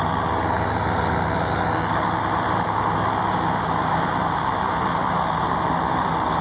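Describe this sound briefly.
An OV-10 Bronco's twin Garrett T76 turboprop engines running steadily on the ground, the turbine and propeller sound unbroken and loud.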